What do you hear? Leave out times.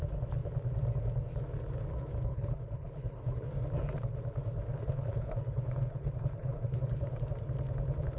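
Onewheel electric board's tyre rolling over wooden pier planks, picked up by a camera mounted on the board: a steady low rumble.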